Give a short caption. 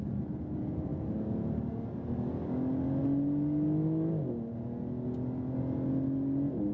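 Porsche 911 Turbo S twin-turbo flat-six, heard from inside the cabin, pulling hard out of a corner.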